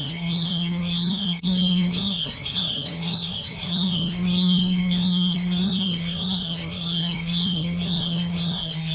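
A parked motorcycle's anti-theft alarm wails in a fast repeating rising tone, about two sweeps a second, set off by a passing supercar. Under it, the Lamborghini Aventador's V12 idles with a steady low rumble.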